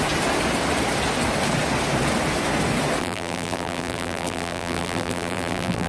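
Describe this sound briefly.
Steady rain falling on leaves and surfaces, with water running off the roof eaves: a dense, even hiss.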